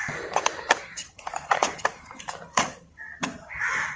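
Hard plastic toy car parts clicking and tapping as they are handled, a few separate clicks, the sharpest about three seconds in.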